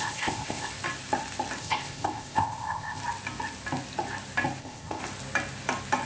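Wooden spatula scraping and knocking against a pot, a couple of strokes a second, while chopped onion, garlic and ginger sauté in hot olive oil with a steady sizzle.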